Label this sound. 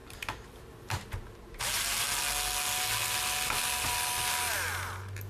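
electric screwdriver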